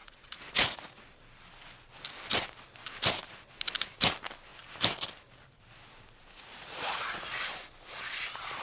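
Six sharp knocks at irregular intervals, with a quick rattle of small clicks between them, then a rustling swish near the end.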